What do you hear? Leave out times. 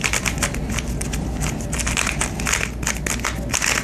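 Moyu YS3 M 3x3 speed cube being turned fast during a solve: quick, irregular runs of plastic clicking and clacking layer turns, broken by short pauses. The cube is lubed (Vortex on the core, Controlius and Martian on the pieces) and still breaking in.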